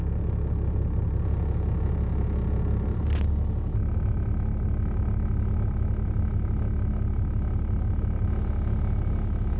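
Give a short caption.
Cab interior of a loaded 2011 Peterbilt semi truck.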